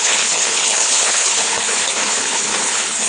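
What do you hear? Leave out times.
Garlic chives and bean sprouts sizzling as they are stir-fried in a hot steel wok, turned with a metal spatula. The sizzle dies down steadily.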